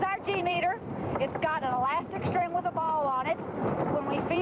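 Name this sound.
roller coaster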